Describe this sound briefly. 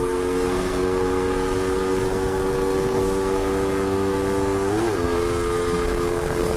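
Suzuki motorcycle engine and exhaust heard from the rider's seat under hard acceleration.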